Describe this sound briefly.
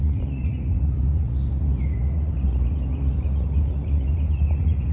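Songbirds chirping over a low steady rumble.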